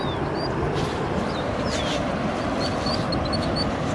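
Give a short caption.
Open-air riverbank ambience: a steady background hiss.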